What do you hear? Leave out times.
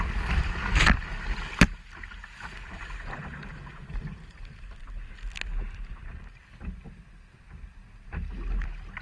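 Lake surf rushing and splashing around a kayak as it rides waves, with wind buffeting the deck-mounted camera's microphone as a low rumble.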